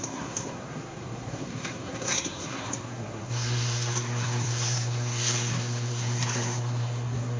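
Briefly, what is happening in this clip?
Kitchen food-prep sounds: a few short clinks and clatters and some liquid noise.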